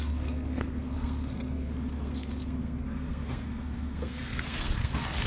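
A steady low rumble, and from about four seconds in a rising hiss of water splashing and dripping as a cast net is hauled up out of the lake by its rope.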